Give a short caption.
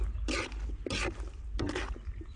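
Metal spatula scraping and knocking against a steel wok while stir-frying chicken drumsticks and greens.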